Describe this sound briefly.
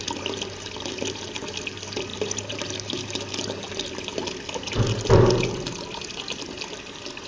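Steady splashing of water pouring from a PVC pipe into a small garden fish pond.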